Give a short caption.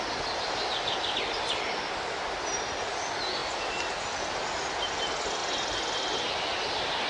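Steady wash of surf with scattered high bird chirps and short whistles, and a couple of faint sharp clicks.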